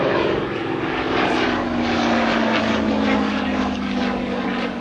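Hawker Fury biplane's supercharged Rolls-Royce Kestrel V-12 engine and propeller in flight, a steady drone whose pitch sinks slightly as it goes.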